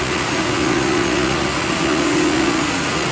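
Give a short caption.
Multirotor drone's propellers humming steadily, as heard from the drone itself.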